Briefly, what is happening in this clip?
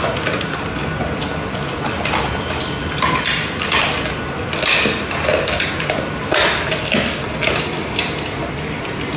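A golden retriever and a husky eating from stainless-steel bowls: irregular crunching and chewing, with clinks of food against the metal, over a steady background hiss.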